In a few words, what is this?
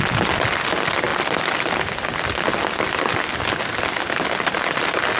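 rain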